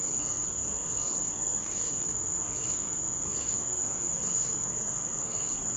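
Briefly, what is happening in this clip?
Crickets chirring.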